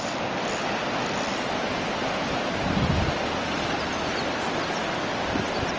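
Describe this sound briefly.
Fast river water rushing steadily through foaming rapids below a weir.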